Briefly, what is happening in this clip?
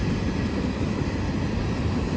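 Union Pacific freight train cars rolling steadily past close by: a continuous loud rumble of steel wheels running on the rails.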